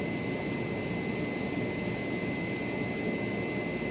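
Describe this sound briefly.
Taiwan Railways EMU3000 electric multiple unit coming into the station on a test run: a steady rumble with a thin, even whine.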